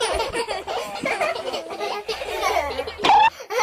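Children laughing and giggling, several voices at once, with a brief sharp sound a little over three seconds in.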